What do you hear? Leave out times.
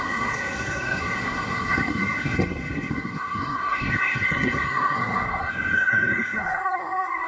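Dutch ambulance two-tone siren alternating between a high and a low note, heard while the ambulance drives on an urgent call.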